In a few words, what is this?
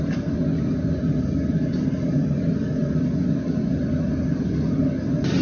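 machinery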